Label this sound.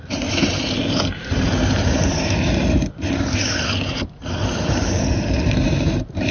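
knife sharpening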